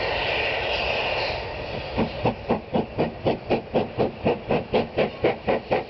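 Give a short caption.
Steam locomotive crossing a viaduct.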